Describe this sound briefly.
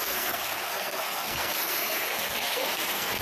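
Small rocky creek running steadily over stones.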